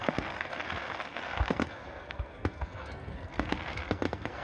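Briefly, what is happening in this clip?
Fireworks display: aerial shells bursting in the sky, with many sharp bangs at irregular intervals over a steady rumble.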